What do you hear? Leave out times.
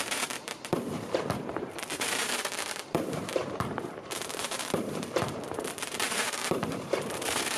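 Evolution Fireworks 'Shape Shifter' 19-shot fireworks battery firing in sequence.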